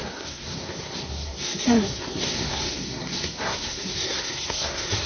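Sheep in a straw-bedded pen: one sheep gives a short low call about two seconds in, amid shuffling and rustling in the straw.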